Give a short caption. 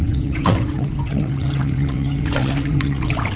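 Electric trolling motor humming steadily over water lapping and splashing at the boat's hull.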